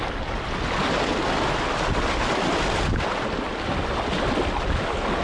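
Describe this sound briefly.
Wind buffeting the microphone, with water lapping at the shore.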